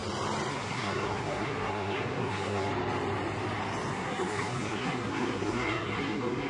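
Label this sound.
race car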